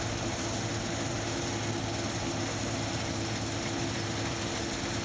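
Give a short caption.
Claas Lexion combine harvester driving past at close range: loud, steady engine and machinery noise.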